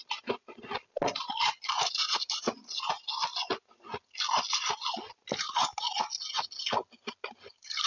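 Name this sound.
frost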